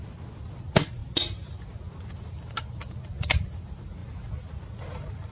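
A shot from an FX Wildcat .177 PCP air rifle: a sharp crack, then about a third of a second later the smack of the 13-grain slug hitting the downrange target. Two more short sharp clicks follow a couple of seconds later.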